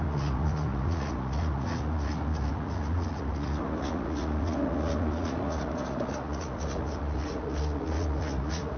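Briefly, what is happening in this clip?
Gloved hand rubbing and brushing black gel stain onto a carved Monterey cypress wood stand: soft, irregular scratchy strokes over a steady low hum.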